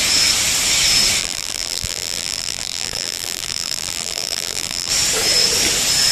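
An insect chirping steadily outdoors, short high chirps about one and a half a second, over faint rural background. One sharp knock about two seconds in.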